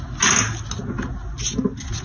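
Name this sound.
power tool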